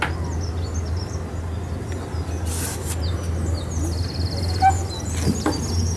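Outdoor ambience of birds chirping and calling, with a quick trill midway, over a steady low hum. A few sharp knocks and clicks come through, the loudest about four and a half seconds in.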